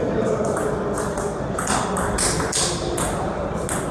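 Table tennis ball clicking sharply against the rubber-faced bats and the table as a point is played: a quick run of about six clicks starting about two seconds in, the loudest near the end.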